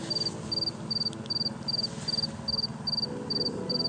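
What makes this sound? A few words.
cricket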